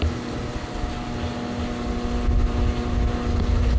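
Wind buffeting the microphone as low, uneven rumbling, over a steady low hum, with two faint clicks, one just after the start and one near the end.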